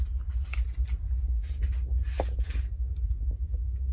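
A baby bottle of milk is set down on a blanket-covered wicker basket: a few soft clicks and light rustling, the largest just past the middle, over a steady low hum.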